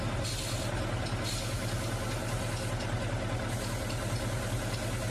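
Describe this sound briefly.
Compressed air hissing out of the opened drain valve of a Hino Profia transit mixer's air tank, blowing out water that has collected in the tank, over the truck's diesel engine idling steadily.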